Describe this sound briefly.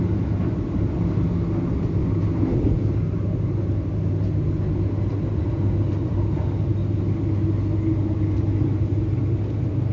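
Steady running rumble and low hum inside a moving MTR K-Train electric multiple-unit car. It stays even throughout.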